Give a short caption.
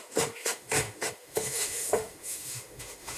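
Wooden spatula stirring and scraping dry crumbs around a non-stick pan: an irregular run of short scrapes and light knocks against the pan.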